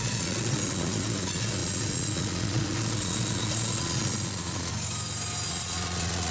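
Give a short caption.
Loaded coal train rolling by: steel wheels on the rails of the hopper cars clattering, with thin high wheel squeals.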